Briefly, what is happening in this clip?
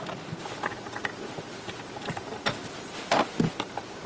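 Irregular clicks, taps and short rattles of hand work on an antique radio panel: knobs and tuning dials being worked loose, pulled off and set down among others in a plastic tub.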